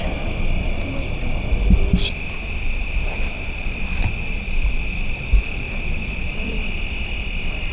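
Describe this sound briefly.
Evening chorus of crickets and other insects: steady high-pitched trilling in two pitches.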